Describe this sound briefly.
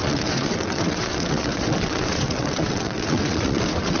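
Heavy thunderstorm rain pelting a car's windscreen and roof, heard from inside the car as a dense, steady patter of drops.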